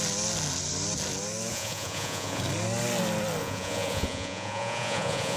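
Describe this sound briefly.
Gas-powered string trimmer running hard while cutting tall grass, its engine pitch dipping and rising again and again as the line works through the growth, over a steady high whirring hiss.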